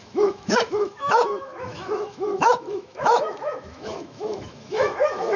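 Dogs barking in outdoor kennel pens: a run of sharp, separate barks, then more dogs barking over one another from about four and a half seconds in.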